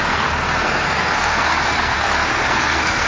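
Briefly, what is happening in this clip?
Several vintage diesel tractors running at low speed as they drive past one after another, a steady, overlapping engine rumble.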